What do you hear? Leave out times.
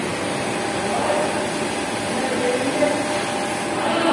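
Steady hum and hiss of an automatic linear TIG seam welding machine at work, its torch arc lit along the seam.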